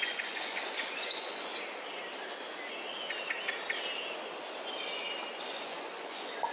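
Birds singing over a steady background hiss: high, drawn-out whistles that fall slightly in pitch, recurring every few seconds, among quick chirps.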